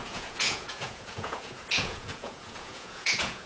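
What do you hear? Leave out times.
A series of short, sharp percussive hits from a man dancing, about seven in all.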